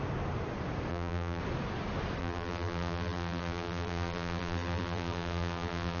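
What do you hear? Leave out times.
Steady rush of a waterfall pouring into a pool, even and unbroken.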